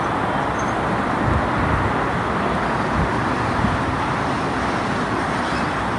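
Steady outdoor rumble of distant traffic and railway yard engines, with a few brief low wind gusts on the microphone.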